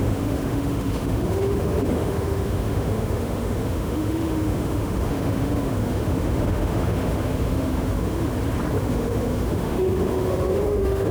Queens, NS, Canada - Distant harbour Seals calling amongst the wind and waves
On a cold, stormy day seals call from this offshore rock. Their cries gust in the far distance and the wind. The ragged shoreline of the Kejimkujik National Park is very beautiful. Behind the low plants and small trees are in full autumn colours, reds, browns, purple, yellows and oranges.